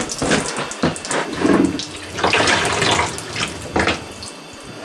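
Water splashing and trickling out of a bullet-holed plastic milk jug into a plastic tub, in uneven spurts as the jug is lifted and handled.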